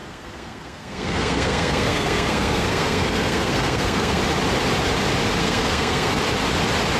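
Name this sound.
waterfall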